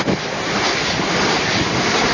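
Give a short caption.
Passenger multiple-unit train running through the station at speed: a rush of wheel and air noise that builds as it approaches and is loudest as the carriages pass.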